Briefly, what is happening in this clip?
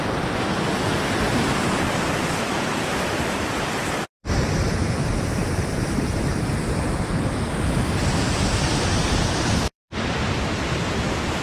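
Whitewater rapids rushing loudly and steadily around a kayak.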